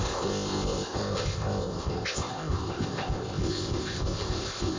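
Sauced spaghetti and vegetables sizzling in a hot stainless-steel wok while a spatula stirs and tosses them. The spatula clinks sharply against the wok a couple of times.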